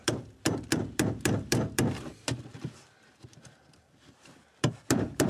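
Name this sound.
hammer and chisel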